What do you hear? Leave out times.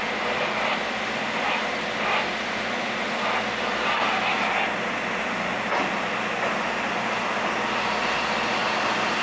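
Diesel locomotive engine running at low throttle as the locomotive rolls slowly closer.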